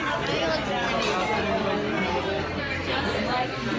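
Indistinct chatter of other people talking in the background, steady and unbroken.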